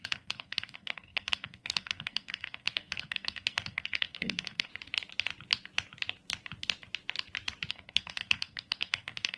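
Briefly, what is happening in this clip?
Continuous typing on a Zoom75 mechanical keyboard with stock factory-lubed HMX Swift linear switches, a polycarbonate plate, case foam only, lubed stabilisers and MW Calico keycaps. It makes a dense, rapid run of keystrokes with the signature HMX clackiness and somewhat deeper thocks than usual.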